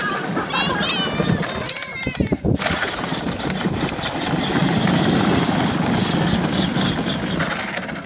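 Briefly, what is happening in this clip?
Voices outdoors with a steady background noise, broken by several abrupt short silences where the recording cuts.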